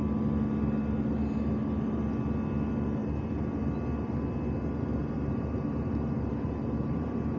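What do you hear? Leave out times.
Airbus A319 cabin noise in flight, heard from a window seat beside the wing engine: a steady rush of jet engine and airflow noise with a constant low hum.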